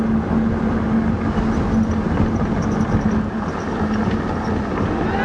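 Car driving with road and wind noise and a steady engine drone. About four and a half seconds in, an outdoor tornado warning siren starts winding up, rising in pitch over about a second and then holding a steady wail: the town's tornado warning going off.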